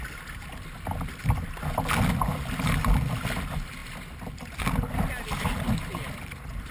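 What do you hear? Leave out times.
Choppy river water slapping and splashing against a plastic kayak's bow right at the camera, in irregular slaps with a low rumble underneath.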